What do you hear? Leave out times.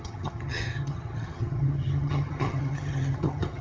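Soccer ball kicked on a concrete sidewalk.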